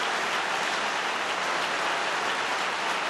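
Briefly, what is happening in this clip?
Large hall audience applauding steadily and at length, a sustained ovation welcoming a guest speaker.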